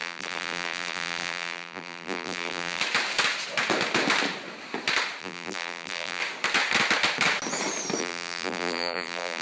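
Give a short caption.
Consumer aerial fireworks cakes firing.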